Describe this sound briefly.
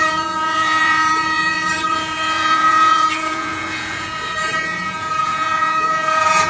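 Several spindles of a multi-head four-axis CNC wood router whining together in a steady chord of tones while their bits carve wooden blanks. Rough cutting noise and sharp cracks from the bits biting the wood come and go over it, and some of the tones drop out and return as the heads move.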